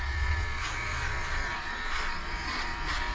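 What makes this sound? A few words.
pet trimmer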